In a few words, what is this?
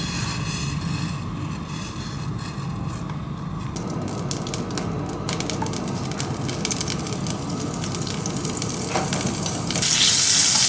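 frying butter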